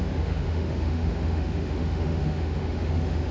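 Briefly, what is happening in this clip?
A CAF SRV-I light rail car in motion, heard from inside the cabin: a steady low rumble of the running car.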